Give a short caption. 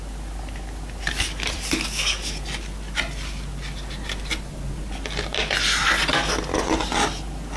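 Cardboard and paper album packaging being handled and opened.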